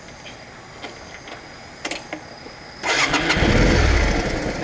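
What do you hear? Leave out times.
A few light clicks.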